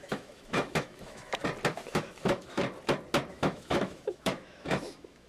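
A red spatula beating thick brownie batter in a mixing bowl, knocking against the bowl in a rapid run of sharp strikes, three or four a second, that stops near the end.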